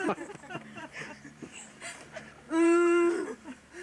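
A girl's voice giving a wordless whining wail, held on one pitch for over half a second and then dropping off, about three seconds in, with quieter mumbling before it.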